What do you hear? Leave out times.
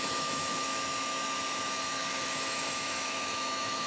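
Steady whir of small electric cooling fans.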